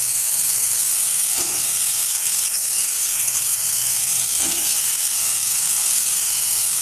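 Sliced onions frying in hot oil in a wok, a steady high sizzle as the onions and sugar caramelize, with a couple of faint knocks as green capsicum pieces go in.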